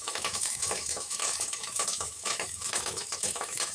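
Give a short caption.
Pork frying and sizzling in a pan, stirred with a utensil that scrapes and clinks against the metal.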